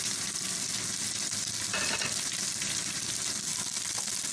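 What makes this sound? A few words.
frying food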